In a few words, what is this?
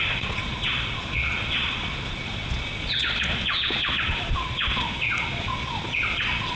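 bird chorus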